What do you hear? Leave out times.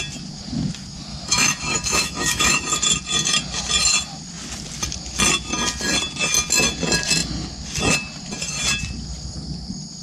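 Machete chopping and hacking at spiny salak palm stems: many sharp, irregular cuts and clinks, over a steady high-pitched background drone.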